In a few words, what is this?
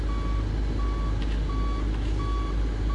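asphalt paver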